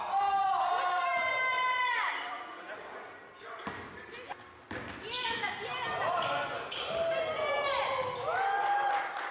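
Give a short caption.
Basketball sneakers squeaking on a hardwood gym floor in quick runs of short squeals, with a basketball bouncing, echoing in a large gym.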